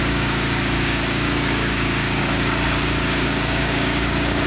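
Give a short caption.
Pressure washer engine running steadily under load, with the hiss of the water jet spraying into a car's engine bay.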